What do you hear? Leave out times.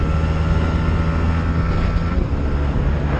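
Honda CB125R's single-cylinder 125 cc four-stroke engine pulling through the gears.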